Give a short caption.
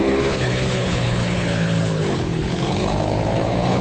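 Pit bike engine heard onboard at race pace, revving up hard on each short straight and dropping off into each corner, again and again, over a steady low wind rush.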